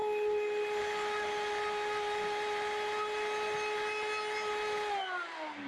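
Nutribullet blender running at full speed, blending raw cashews and broth into cashew cream, with a steady high motor whine. About four and a half seconds in it is switched off and the whine falls in pitch as the motor spins down.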